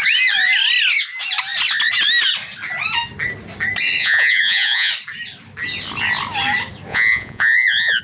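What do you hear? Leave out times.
Ringneck parakeets giving many repeated, wavering harsh squawks in quick succession.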